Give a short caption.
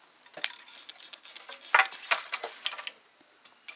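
Bamboo-framed handloom being worked.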